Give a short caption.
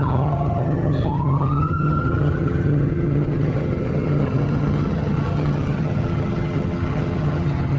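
BMW R nineT's air/oil-cooled boxer twin running under way in city traffic, its pitch rising and falling several times as the rider accelerates and eases off.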